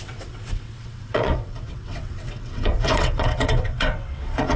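Vise-grip locking pliers working a rusty nut and bolt on a steel bracket: scattered metal clicks and scrapes that turn into a busy, louder run of clicking and grating from about three seconds in as the nut is turned.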